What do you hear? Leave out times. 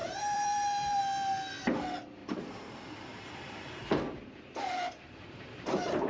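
BOSS DXT V-plow's electric-hydraulic pump whining in bursts as the plow is worked through a function check.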